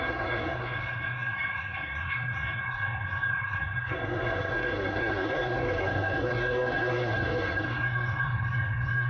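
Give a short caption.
A grade-crossing warning bell rings steadily while an approaching diesel locomotive sounds its multi-chime air horn in repeated long blasts.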